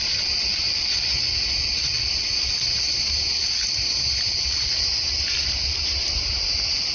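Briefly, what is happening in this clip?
Steady high-pitched trill of insects, unbroken throughout, over a low rumble on the microphone, with a few faint ticks.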